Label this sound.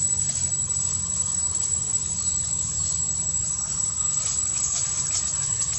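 background rumble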